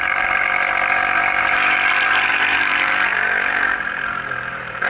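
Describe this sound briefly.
SYM XS125-K motorcycle's 125 cc single-cylinder four-stroke engine, heard from the rider's seat while riding.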